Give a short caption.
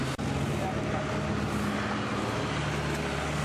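Street traffic: a motor vehicle's engine running close by.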